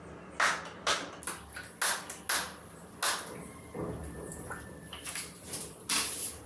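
Small pump spray bottle spritzing in short hissing bursts, about ten in an uneven series.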